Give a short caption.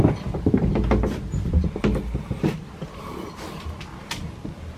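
Irregular knocks, thumps and clicks of someone moving about and handling things in a small wooden yacht cabin, heard close and boxy.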